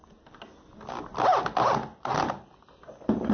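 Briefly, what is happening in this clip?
Electric drill boring into a small wooden block, run in a series of short trigger bursts, the motor spinning up and down with each one.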